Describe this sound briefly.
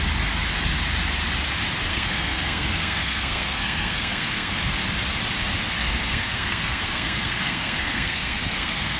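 Several waterfalls splashing down a rock face into a swollen river, a steady rushing of falling water.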